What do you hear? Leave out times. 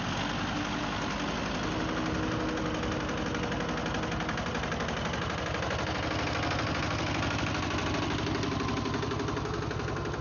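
Diesel engines of a Kubota four-wheel tractor and a Kubota RT140 two-wheel tractor working under load in deep mud, the engine pitch rising and falling with the throttle.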